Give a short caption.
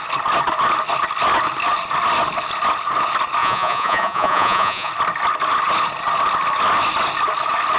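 Strong, gusty storm wind rushing over the camera microphone on a small sailboat, its loudness surging and dipping irregularly, with a steady high tone running through the rush.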